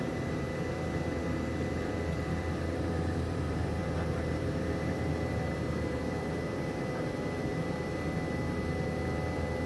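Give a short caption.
Inside the cabin of a Boeing 717-200 during the climb, right beside its tail-mounted Rolls-Royce BR715 turbofan: steady jet engine noise with a constant high whine and a low hum underneath.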